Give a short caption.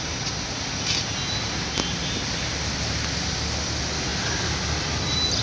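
Steady low rumble and hiss of background noise, with a few faint short clicks.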